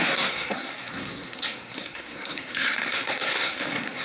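Plastic packaging crinkling and a cardboard shipping box rustling as an item is pulled out of the box by hand, loudest in a burst at the start and again from about three seconds in.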